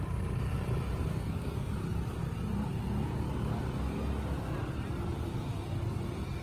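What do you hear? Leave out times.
Motorbike and scooter engines running as the riders move off along the road, with heavy wind rumble on the microphone from riding.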